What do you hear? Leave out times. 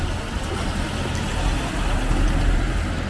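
City street ambience: a steady low rumble of light car traffic on the road.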